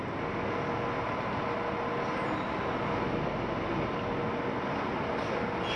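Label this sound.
fire truck siren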